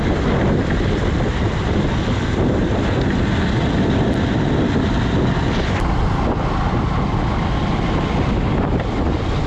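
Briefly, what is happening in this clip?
Wind buffeting the microphone over a motorcycle engine running steadily while riding.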